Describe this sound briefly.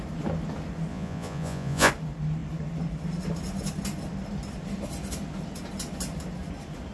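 A Chinese cleaver cuts celery stalks on a cutting board: single sharp knocks of the blade meeting the board, spaced irregularly, with a few quicker pairs. A low hum comes and goes underneath.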